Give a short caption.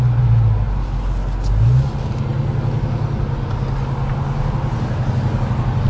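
Dodge Charger SRT Hellcat's supercharged 6.2-litre V8 heard from inside the cabin while the car is driven at low speed.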